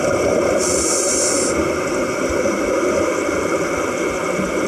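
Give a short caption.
Gas bubbling out of a shallow-sea hydrothermal vent, heard underwater as a steady rush of rising bubbles.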